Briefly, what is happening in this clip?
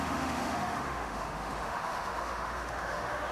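Diesel double-decker bus engines running as the buses drive past and pull away through traffic.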